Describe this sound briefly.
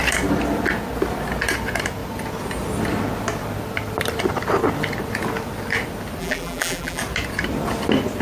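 Irregular clicks, taps and knocks of hard plastic and metal as a power adapter's circuit board and aluminium shield are handled and fitted into its black plastic case.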